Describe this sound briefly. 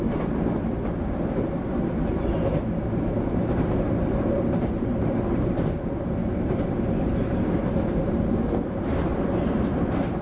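Toei 5300 series train running between stations, heard inside the passenger car: a steady rumble of wheels on rail with occasional faint clacks.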